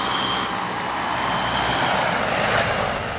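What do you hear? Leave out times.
Joby electric air taxi's six electric propellers whirring as it hovers: a steady rush with a high whine over a low hum.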